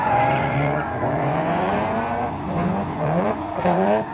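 A drift car's engine revs up and down repeatedly, with surges about a second in, around three seconds in and again near four seconds, over tyre squeal as the car slides sideways.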